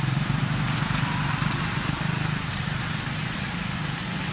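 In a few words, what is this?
vehicle engine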